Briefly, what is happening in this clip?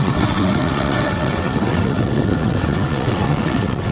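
A passenger train running along the track, heard from aboard the moving coach: a steady noise of wheels on the rails.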